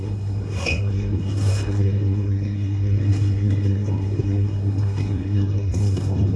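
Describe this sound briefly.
Steady low electrical hum of running aquarium equipment.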